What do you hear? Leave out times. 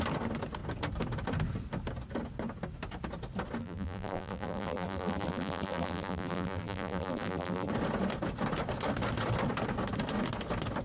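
Rain pattering on a car's roof and windshield, heard from inside the car, with many small drop ticks.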